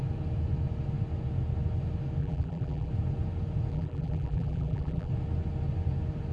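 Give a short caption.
Excavator diesel engine idling steadily, heard from inside the cab as a low rumble with a steady hum.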